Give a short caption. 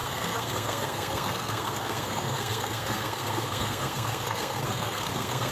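Flowing water rushing steadily, as in a stream or channel.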